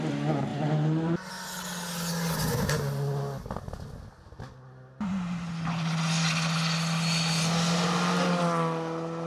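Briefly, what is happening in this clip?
Škoda Fabia R5 rally car's turbocharged 1.6-litre four-cylinder engine driven hard past on a tarmac stage, the pitch climbing in steps through the gears and dropping on lifts and shifts. Several separate passes follow one another with abrupt breaks.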